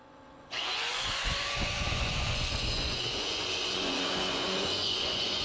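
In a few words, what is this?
power tool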